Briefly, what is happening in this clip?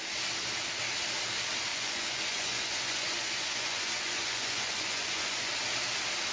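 Long metal spring vibrating in standing waves along a tabletop, its coils rattling in a steady, even hiss with a faint low hum underneath.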